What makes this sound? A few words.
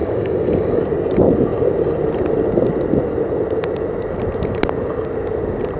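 train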